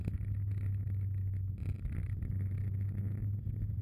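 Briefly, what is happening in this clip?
Subaru Impreza STI's turbocharged flat-four engine and exhaust under load, heard close from the rear of the car.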